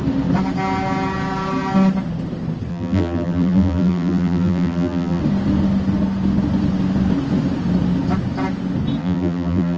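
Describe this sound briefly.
Truck engine running steadily, heard from inside the cab, with two blasts of the horn.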